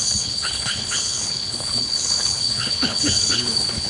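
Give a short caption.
Nocturnal tropical rainforest insect chorus: one continuous high, steady trill.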